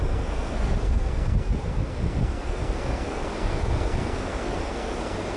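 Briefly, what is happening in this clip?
Steady rush of water pouring over a low weir into a creek.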